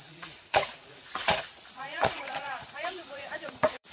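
An axe chopping into wood: three strokes evenly spaced about three-quarters of a second apart, then a fourth near the end.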